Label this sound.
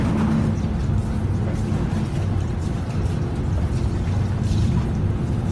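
running water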